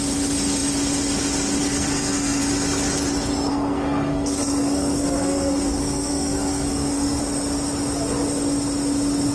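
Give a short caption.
Metal lathe running and cutting a workpiece held in its chuck.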